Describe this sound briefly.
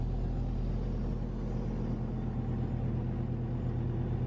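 Atlas Copco XAHS236MD towable air compressor running steadily on its Mercedes OM904LA diesel engine, a loud even hum that keeps a constant pitch. The compressor is up to working pressure and making air.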